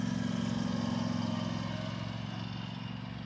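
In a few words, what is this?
lawn tractor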